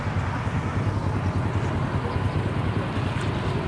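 Honda Wave S 110's single-cylinder four-stroke engine idling steadily, warm and smooth.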